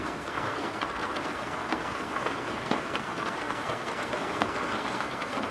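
Steady rain falling on a surface: a continuous even hiss flecked with faint drop taps.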